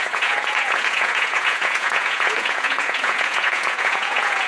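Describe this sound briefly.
Audience applauding: many people clapping at once in a dense, even wash of claps.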